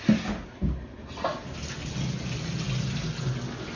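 A few knocks in the first second and a half, then a bathtub spout running steadily as it fills a plastic jug with water.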